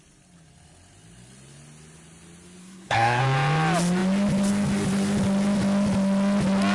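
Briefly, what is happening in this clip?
A faint engine revs up, rising in pitch.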